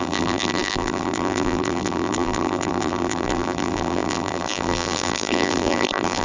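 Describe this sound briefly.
Gustav Becker Westminster mantel clock movement ticking with its pendulum swinging, with scattered louder knocks and clicks as the movement is handled.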